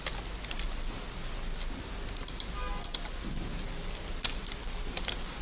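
Loud steady hiss and low rumble of a noisy microphone. Scattered sharp clicks of computer keyboard keys run through it as words are typed.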